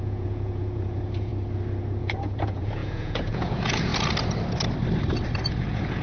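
Tow truck idling as its hydraulic wheel lift raises the front of a pickup, with the engine's steady hum turning rougher about three seconds in. Metal clinks and jangles cluster around the middle.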